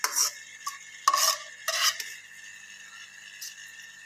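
Steel slotted spoon scraping and clinking against a metal frying pan as sautéed vegetables are scooped out, with four sharp scrapes in the first two seconds, then quieter.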